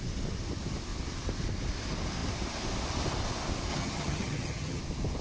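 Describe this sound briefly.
Gulf of Mexico surf breaking and washing up the sand.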